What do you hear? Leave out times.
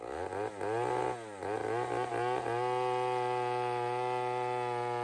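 Two-stroke 107 cc Pioneer chainsaw with a .404 skip-tooth chain running at full throttle while cutting a large log round, its pitch dipping briefly several times.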